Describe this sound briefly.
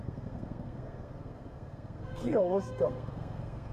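Steady low rumble of a motorcycle being ridden, with two short stretches of speech over it.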